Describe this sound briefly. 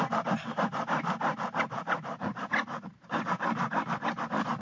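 A bare hacksaw blade, held in the hand, sawing through the rim of a plastic bucket in fast back-and-forth strokes. It comes in several bouts with short pauses.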